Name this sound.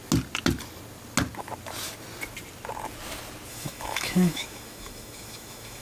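fluid bottle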